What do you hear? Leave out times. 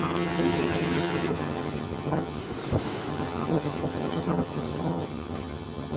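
Train running over a bridge, heard from on board.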